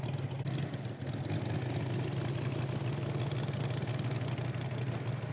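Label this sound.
model aircraft engine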